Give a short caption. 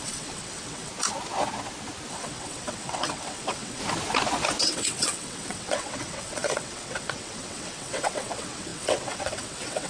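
Metal binder clips being pinched open and snapped onto leather edges, giving scattered sharp clicks amid the soft rustle and scrape of leather being handled.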